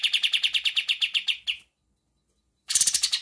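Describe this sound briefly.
Kapas tembak bulbul singing its rough, tightly packed rattling trill (besetan rapat kasar). Two short calls come first.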